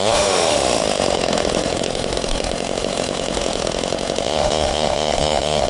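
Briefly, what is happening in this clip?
McCulloch Mac 110 two-stroke chainsaw running, idling between quick blips of the throttle.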